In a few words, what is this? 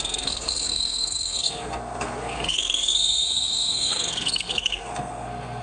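drill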